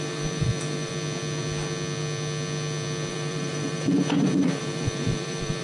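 Steady electrical mains hum on the recording. About four seconds in, a brief sound comes in three quick pulses.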